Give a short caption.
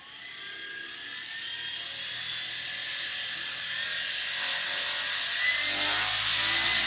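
A2212/13T 1000KV brushless outrunner motor driving a 10x4.5 inch propeller, throttled up.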